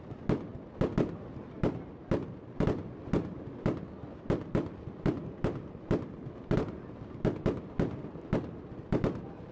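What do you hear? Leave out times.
Fireworks display.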